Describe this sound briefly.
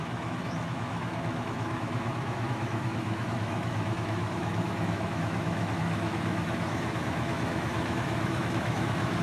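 Single-cylinder diesel engine of a boat-hull rice-field tiller running steadily as the machine drives along the road.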